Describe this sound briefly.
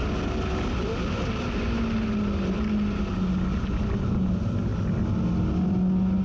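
Honda S2000 AP2's 2.2-litre inline-four heard from inside the cabin under hard track driving.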